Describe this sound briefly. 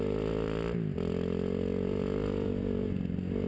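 Dirt bike engine running under way, heard from the rider's helmet, its note climbing and dropping again and again as the throttle is opened and eased off, with a few short bursts of noise.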